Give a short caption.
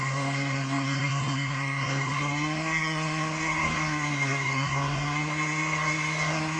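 Jet ski engine running at speed with wind rushing past.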